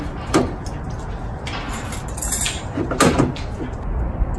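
Sharp clicks and knocks from a 7-inch LED halo headlight being handled and seated into the Miata's headlight housing, with a short scraping rustle in the middle and the loudest knock about three seconds in, over a steady low background rumble.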